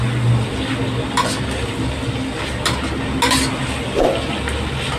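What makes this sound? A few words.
wok stirring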